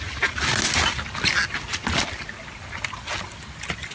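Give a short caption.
Stream water trickling over rocks under a steady, high-pitched trill of night insects.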